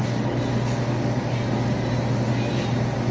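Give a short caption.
Steady low hum of refrigeration equipment running: glass-door drink coolers and an ice merchandiser, with a few faint ticks.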